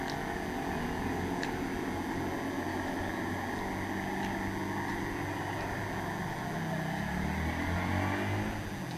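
A motor vehicle's engine running close by, its pitch wavering and getting louder about seven seconds in.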